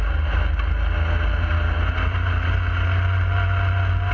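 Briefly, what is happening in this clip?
Yamaha YXZ1000R side-by-side's 998 cc three-cylinder engine running at a steady cruise, heard from inside the cab. A deep constant drone, with the engine note drifting gently up and down.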